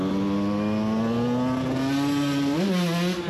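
Small two-stroke engine running at high revs, its pitch slowly creeping up and then rising sharply about two and a half seconds in.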